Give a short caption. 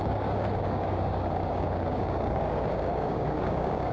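KTM 950 SMR's V-twin engine running steadily while riding at road speed, almost buried in heavy wind rush over the camera microphone. The engine pitch rises and falls a little with the throttle through the bends.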